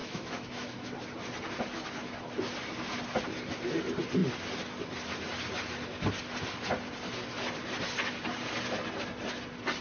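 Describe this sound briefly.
Brush working oil paint onto canvas: a steady scratchy rubbing of bristles over the surface, broken by scattered light clicks.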